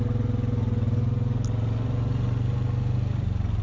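Honda Rubicon ATV's single-cylinder engine running at a steady speed while riding along a dirt trail, with one brief high chirp about one and a half seconds in.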